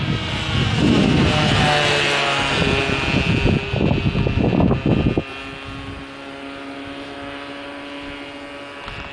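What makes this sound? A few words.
model airplane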